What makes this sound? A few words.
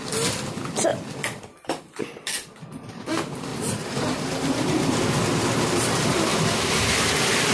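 toy train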